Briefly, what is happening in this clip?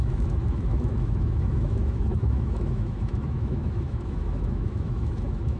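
Steady low rumble of a car driving on a wet freeway, heard from inside the cabin: tyre and road noise with the engine underneath.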